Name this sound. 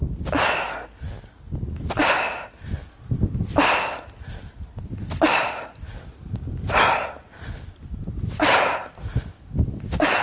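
breathing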